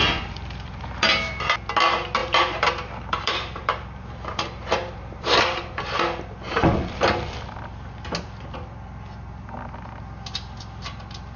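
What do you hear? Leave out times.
Galvanized sheet-metal stovepipe fittings and loose screws being handled.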